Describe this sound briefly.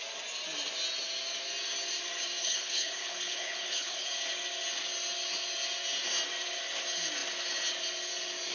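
Electric mixer switching on and running at a steady speed, its motor whining and its beaters churning butter in a stainless steel bowl: creaming the butter until pale and fluffy.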